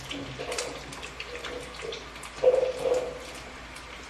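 Food frying in hot oil: a steady sizzle scattered with small crackles and pops, with one louder burst about two and a half seconds in.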